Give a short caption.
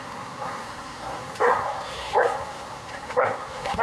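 A dog barking.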